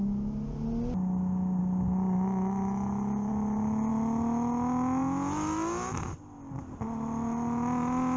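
Nissan Skyline R33 GTS-T's tuned turbocharged engine under hard acceleration, its note climbing steadily. The revs drop back briefly about six seconds in and then climb again, as at a gear change.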